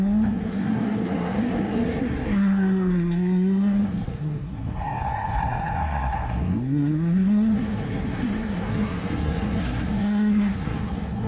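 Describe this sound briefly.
Car engine driven hard through a slalom course, its pitch rising and falling constantly with throttle and gear changes and climbing steeply several times as the car accelerates out of turns. Tyres squeal briefly in the tighter turns.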